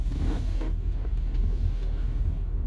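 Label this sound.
car engine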